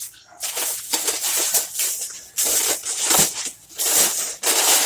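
Rustling and crinkling of things being handled and rummaged through, in a string of uneven bursts with short gaps, starting about half a second in.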